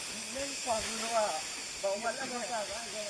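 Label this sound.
insects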